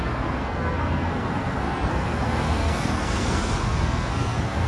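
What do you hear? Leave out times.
City road traffic passing close by.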